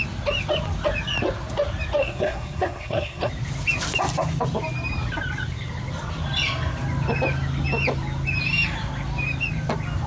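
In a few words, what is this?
rooster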